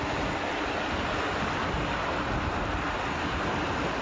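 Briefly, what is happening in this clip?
Small bay waves lapping and washing over shoreline rocks, with wind buffeting the microphone and a faint steady hum underneath.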